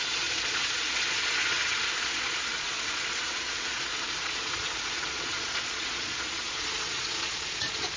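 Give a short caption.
Carrots and wood ear mushrooms sizzling in hot oil in a wok, stirred with a metal spatula.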